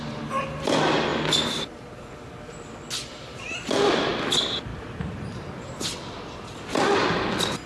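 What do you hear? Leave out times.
Tennis serves.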